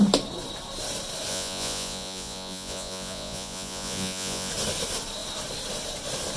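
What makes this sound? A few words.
puppies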